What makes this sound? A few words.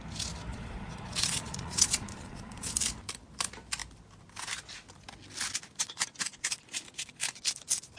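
knife cutting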